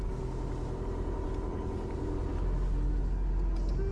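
Motorhome driving on the road, heard from inside the cab: a steady low rumble of engine and road noise.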